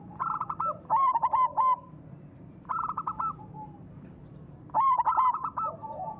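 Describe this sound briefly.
Zebra doves (perkutut), a silver-morph bird and a local one, cooing back and forth.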